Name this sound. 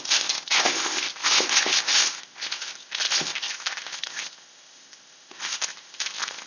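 plastic bag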